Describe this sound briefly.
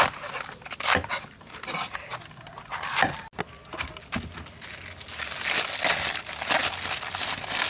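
Water splashing and sloshing in a plastic basin as vegetables and napa cabbage leaves are put in and washed by hand. Sharp clicks and knocks come first.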